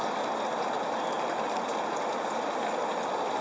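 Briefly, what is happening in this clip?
Steady rain falling: an even, unbroken hiss with faint scattered drop ticks.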